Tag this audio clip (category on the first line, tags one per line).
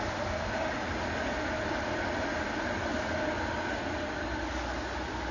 Soundscapes > Urban
Drive-by
Tram